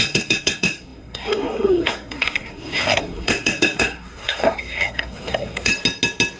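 Metal spoon scraping and clinking against a tin can of tomato paste and a glass mixing bowl while scooping the paste out. The clinks come in several quick, ringing bursts.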